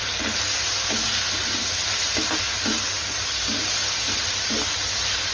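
Chicken pieces sizzling in oil in an open pan, a steady hiss, with a utensil stirring and scraping in the pan and a few short knocks against it, the clearest about two and a half seconds in.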